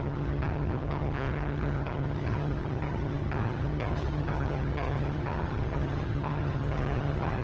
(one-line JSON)
{"title": "Calgary +15 Stock Exchange bridge", "description": "sound of the bridge on the +15 walkway Calgary", "latitude": "51.05", "longitude": "-114.07", "altitude": "1066", "timezone": "Europe/Tallinn"}